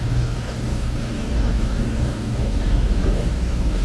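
Low, steady rumble of a sportfishing boat's engines running at low speed as it comes in to the dock.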